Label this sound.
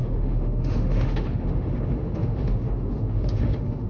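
car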